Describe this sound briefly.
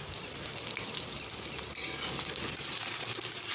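Sliced onions sizzling in hot mustard oil in a metal kadai over a high gas flame, stirred with a steel spatula that scrapes and knocks against the pan now and then.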